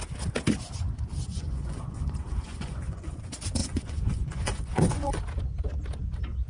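Footsteps crunching on gravel and knocks from handling a metal cart frame and its seat as the seat is taken off, with a sharp knock about half a second in and a louder one, with a brief ring, about four and a half seconds in.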